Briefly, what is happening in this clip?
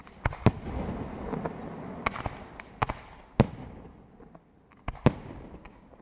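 Aerial fireworks display.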